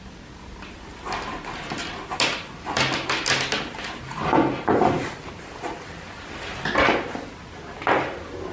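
Hands gathering and twisting bundles of remote-start and bypass harness wires on a plywood bench: irregular rustling and scraping with several sharp knocks, the loudest about halfway through and two more near the end.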